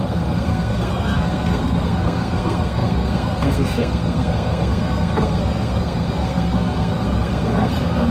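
A steady low mechanical hum with no break or change, under faint low voices.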